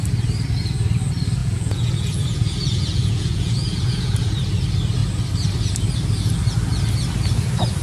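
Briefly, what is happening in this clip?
Birds chirping faintly over a steady low rumble of outdoor background noise.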